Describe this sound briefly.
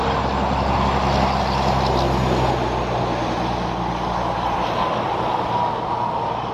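Red Peterbilt car-carrier semi truck passing on the highway, its diesel engine running and tyres on the pavement, amid steady traffic noise from other cars and trucks.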